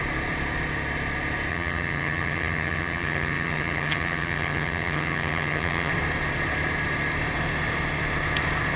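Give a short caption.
ATV engine running under way on a dirt road.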